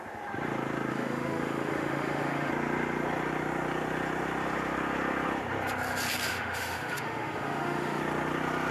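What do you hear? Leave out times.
Yezdi Roadster's 334 cc single-cylinder engine and exhaust running as the motorcycle is ridden through a string of bends.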